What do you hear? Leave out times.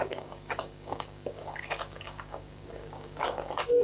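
Close-up chewing and biting of a person eating fried fish and rice by hand, with irregular sharp mouth clicks.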